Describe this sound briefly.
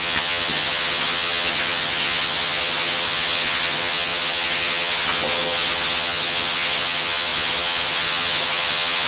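A steady, even hiss of background noise in a quiet night-time recording.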